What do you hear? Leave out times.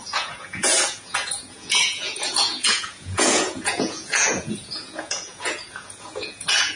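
Close-miked eating sounds of fufu and vegetable soup eaten by hand: wet chewing and lip smacks in irregular sharp clicks.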